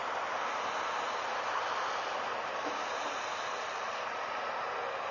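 Volvo EC290BLC crawler excavator's diesel engine and hydraulics running under load as it empties a bucket of soil into a tipper truck, a steady, even drone with no breaks.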